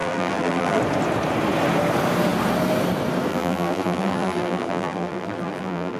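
Freight train of open box wagons rolling past on the rails: a steady rumble and clatter of wagon wheels on track that swells about two seconds in and eases off towards the end.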